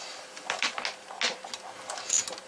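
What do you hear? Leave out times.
A few light clicks and taps from hands handling a small CB amplifier in its aluminium case and its power leads.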